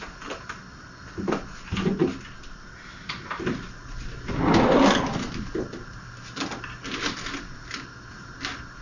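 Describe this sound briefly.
Kitchen work sounds: scattered light clicks and knocks of utensils and dishes.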